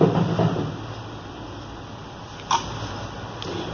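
Mostly quiet room tone with faint handling sounds from a crochet hook and cotton yarn: soft rustles in the first second and one small click a little before three seconds in.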